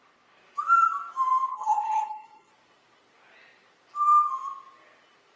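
African grey parrot whistling: a run of short notes stepping down in pitch, then a second, shorter falling whistle a few seconds later.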